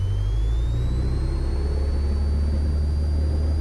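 Cessna 172 Skyhawk II engine and propeller coming up to takeoff power: a steady low drone, with a faint whine that rises in pitch over the first second and a half and then holds as the revs settle.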